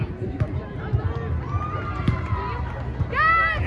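Beach volleyball rally: two sharp hits of the ball, about a second and a half apart, and women's voices calling out. A loud, high-pitched shout comes near the end.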